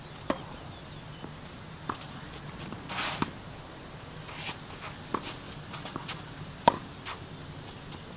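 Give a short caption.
Tennis rally.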